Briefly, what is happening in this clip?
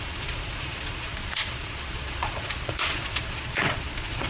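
Fried rice sizzling in a frying pan while a metal spatula stirs and tosses it.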